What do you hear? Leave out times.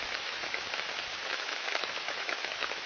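Steady rain falling, an even hiss with scattered sharp ticks of drops.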